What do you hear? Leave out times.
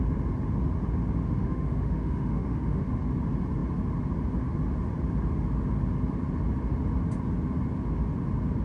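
Steady cabin noise inside a Boeing 737 MAX 8 in flight: an even, loud rumble of the CFM LEAP-1B engines and the air rushing past the fuselage, with a faint steady whine above it.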